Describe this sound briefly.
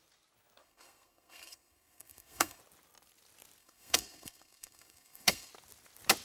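A knife chopping into a rata vine.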